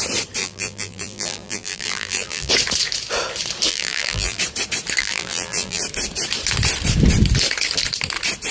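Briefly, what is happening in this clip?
Aerosol spray-paint can being shaken, its mixing ball rattling in a quick, steady rhythm of clicks.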